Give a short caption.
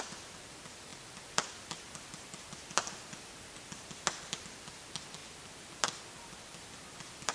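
Fireworks going off.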